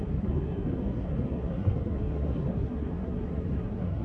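Steady low rumble of a distant USAF HH-60 Pave Hawk helicopter in flight.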